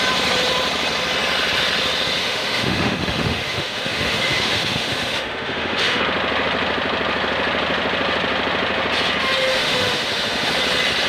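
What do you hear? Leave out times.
Homemade circular saw rig ripping a beam of ketepeng wood. The large blade gives a steady cutting noise over the low running beat of the machine that drives it by belt.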